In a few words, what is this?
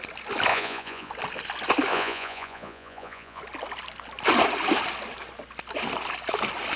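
water splash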